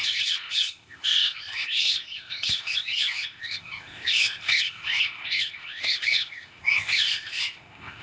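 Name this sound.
parakeet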